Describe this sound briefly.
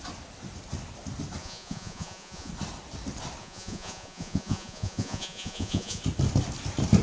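Hoofbeats of a ridden horse on arena sand, quickening from a walk to a canter and growing louder as the horse comes close.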